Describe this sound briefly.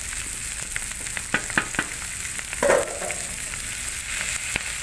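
Noodles and shredded vegetables sizzling in hot oil in a frying pan, stir-fried with a wooden spatula in a steady hiss.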